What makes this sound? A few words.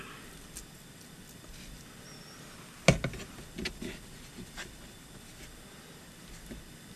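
cookware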